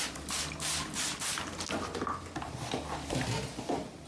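A trigger spray bottle squirting water onto clothes for ironing: a quick run of short hissing squirts in the first couple of seconds, then softer rustling and knocks of the fabric and iron being handled.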